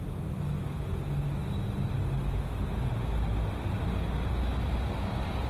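Street traffic: a car driving past, its engine and tyres making a low rumble that grows louder about three seconds in, over a steady city traffic hum.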